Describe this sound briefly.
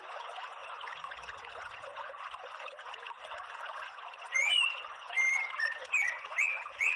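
Greater green leafbird (cucak ijo) calling.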